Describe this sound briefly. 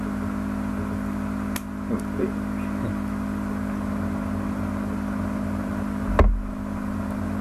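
A steady droning hum with several held tones.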